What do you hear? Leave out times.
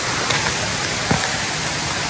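Steady, even rush of falling water from a mountain waterfall.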